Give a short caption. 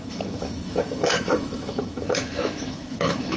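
Fabric scissors snipping through the seam allowances of a pieced cloth strip, four short sharp snips with the last two close together, trimming away the crosswise seam joints.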